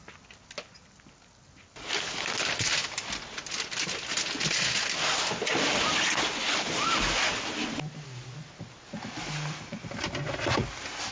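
The wrapping of a flower bouquet crinkling and rustling as it is handled, starting suddenly after a couple of seconds of near silence. It then settles into quieter handling with a few clicks and one sharp click near the end.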